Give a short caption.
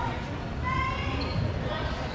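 Indoor dodgeball play: players shouting and calling to one another while dodgeballs bounce on the hard gym floor.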